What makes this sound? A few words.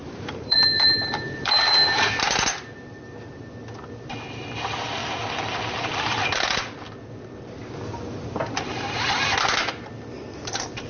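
impact driver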